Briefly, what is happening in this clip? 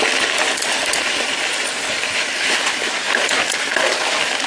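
Mountain bike rolling over a rocky dirt trail: tyres on loose gravel with scattered clicks and knocks of stones and the bike rattling.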